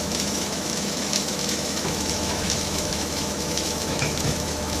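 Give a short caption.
Oil heating in a black steel pan on the hob, sizzling with scattered crackles over a steady hiss and faint hum.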